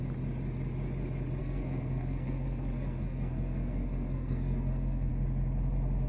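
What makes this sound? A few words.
car engine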